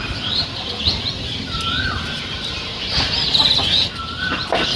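Small birds chirping in the background, with a few clucks from a chicken, and one sharp knock near the end.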